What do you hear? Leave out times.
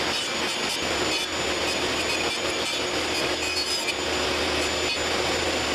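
Table saw running with its blade cutting into a pine 2x4, a steady loud buzz of blade and motor with a thin high whine. The board is being passed over a lowered blade to cut a dado groove.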